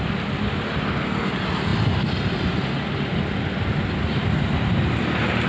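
Wind buffeting the microphone: a loud, steady rushing noise with an uneven low rumble.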